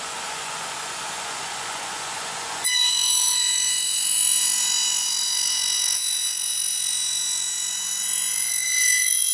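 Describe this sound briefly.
1992 Pressta Eisele AKF 250 end milling machine working an aluminium profile.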